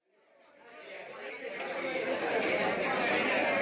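Chatter of many voices from students in a lecture hall, fading in from silence about a second in and growing steadily louder.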